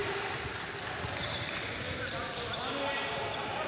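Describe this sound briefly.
Indoor basketball game on a hardwood court: the ball bouncing, sneakers squeaking, and players calling out to each other, with scattered sharp knocks throughout.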